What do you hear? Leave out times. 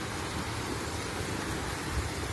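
Several small fountain jets splashing steadily into a water trough: a continuous rushing hiss of falling water.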